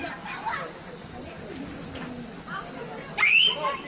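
Children's voices calling and chattering across a ball field, with one loud, high-pitched shout rising in pitch about three and a half seconds in.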